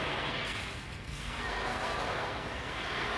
Nördliche Innenstadt, Halle (Saale), Deutschland - move on
Halle (Saale), Germany, 18 October 2015